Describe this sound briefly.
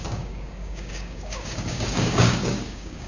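Irregular rustling and soft knocks as a kitten moves about on the floor of a wire-mesh playpen.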